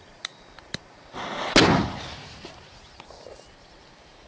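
Class 3 Jumbo Jet firecracker going off about two seconds in: a short rush of noise, then one sharp, very loud bang that dies away over about a second. A couple of faint clicks come before it.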